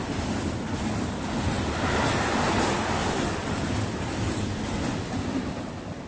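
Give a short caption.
Freight train of covered hopper wagons passing close by at speed: steady clatter and rumble of the wagons' wheels on the rails.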